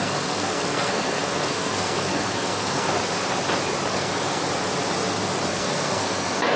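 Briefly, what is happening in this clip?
F/A-18 fighter jet engines running on an aircraft carrier flight deck, a steady wide noise.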